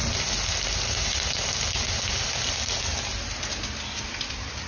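Hot oil sizzling and crackling with many small pops around a potato, ham and egg fritter frying in a pan, fading a little toward the end.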